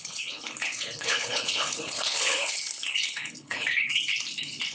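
An egg frying in hot oil in a cast iron wok: steady sizzling and crackling, with a steel spatula scraping under the egg to lift it.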